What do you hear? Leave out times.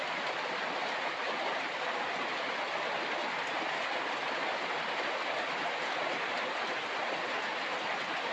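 Steady rain falling on leaves, an even hiss.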